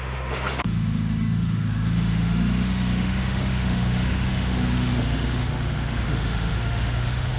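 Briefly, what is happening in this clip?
Heavy diesel engine running steadily.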